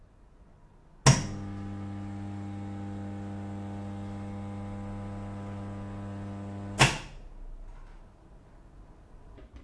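Electric ceramic kiln switching on with a sharp click and running with a steady electrical hum for about six seconds, then cutting off with another click. Near the end a cat starts to meow.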